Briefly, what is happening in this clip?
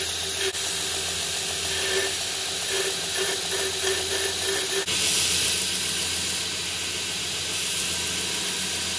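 Belt grinder running, its abrasive belt sanding a knife's handle with a steady hiss over the motor's hum.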